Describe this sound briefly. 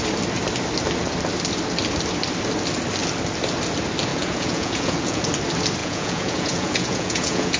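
Heavy rain falling steadily on wet asphalt and concrete pavement and splashing into puddles, with a dense patter of individual drop impacts.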